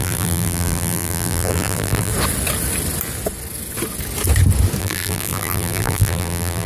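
Handling noise as an RC buggy and its batteries are moved around in a car's carpeted cargo area: scattered clicks and knocks, with a cluster of louder knocks about four and a half seconds in and another near the end, over a steady low background hum.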